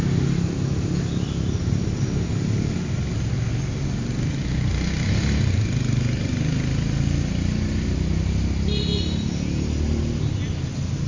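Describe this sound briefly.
Steady low rumble of distant road traffic.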